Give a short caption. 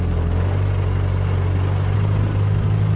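1963 Ford 2000 tractor engine running steadily while the tractor plows snow with its front loader bucket, heard from the driver's seat.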